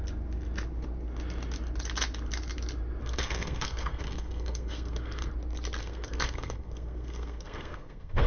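Foil wrapper of a Yu-Gi-Oh! Maximum Gold booster pack crinkling and crackling as it is handled and torn open by hand. A single sharp knock, the loudest sound, comes near the end.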